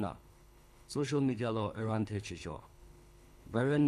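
A news reader speaking, with a steady mains hum under the voice that is plainest in the pauses between phrases.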